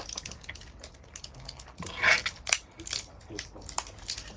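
Rustling of fabric and light knocks as clothes and belongings are handled and rummaged through, with the loudest rustle a little over two seconds in.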